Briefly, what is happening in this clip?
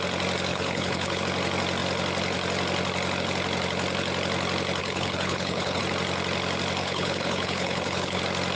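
Engine-driven generator running steadily.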